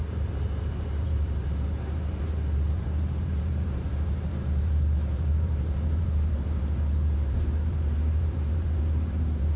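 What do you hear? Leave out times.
Kanto Railway KiHa 310 diesel railcar running, heard from inside its rear cab: a steady low engine and running hum.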